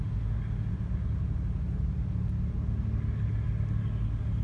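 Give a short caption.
Steady low drone of a ferry's engines heard from on board, even throughout.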